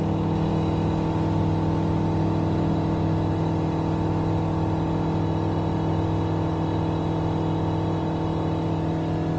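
Flight Design CTLS light-sport aircraft's piston engine and propeller running steadily at full takeoff power, heard from inside the cockpit, through the takeoff roll, liftoff and initial climb. The engine note holds one even pitch without rising or falling.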